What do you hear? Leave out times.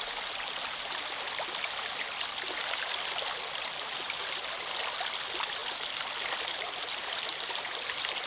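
A rocky stream flowing over and around boulders: a steady rush of water.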